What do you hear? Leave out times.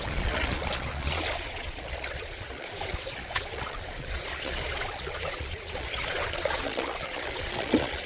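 Wind rumbling on the microphone over a steady outdoor hiss, with scattered small clicks and rustles as a wet magnet-fishing rope is hauled in hand over hand.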